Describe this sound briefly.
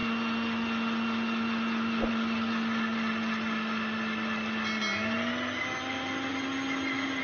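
Electric mixer-grinder with a stainless-steel jar running, grinding coconut flesh with sugar and a little coconut water: the motor starts with a rising whine and runs steadily.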